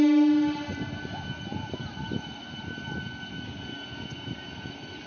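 Multiple-unit local train's horn sounding one steady note that cuts off about half a second in, followed by the train running along the track with wheel rumble and clatter and a faint steady high whine.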